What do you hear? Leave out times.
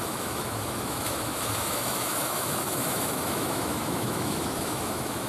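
Ocean surf.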